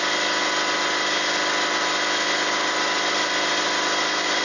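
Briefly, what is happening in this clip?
A machine motor running steadily at an even level, with a constant high whine over a dense drone, from the benchtop plastic injection-molding setup during an injection run.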